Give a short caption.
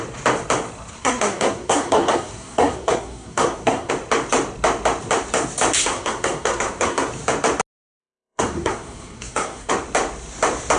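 Chalk writing on a blackboard: quick runs of sharp taps and short strokes as equations are written.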